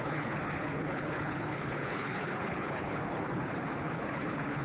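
Racing kart engines running, a steady, unbroken drone.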